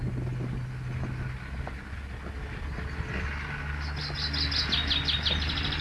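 A songbird singing a quick run of high chirps and trills from about four seconds in, over a steady low rumble.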